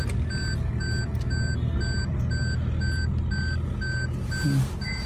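Maruti Suzuki Brezza's dashboard warning chime beeping steadily, about two short beeps a second, with the ignition switched on. A low steady hum sits underneath.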